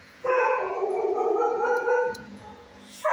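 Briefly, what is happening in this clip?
A dog barking and yelping in shelter kennels: a few weaker calls.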